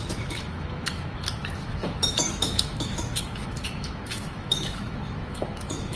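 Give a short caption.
Spoon and fork clinking and scraping on a plate, with scattered light clicks and taps of utensils while eating.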